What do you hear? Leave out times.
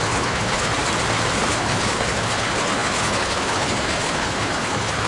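Steady rain falling, with scattered drips, over a low steady hum.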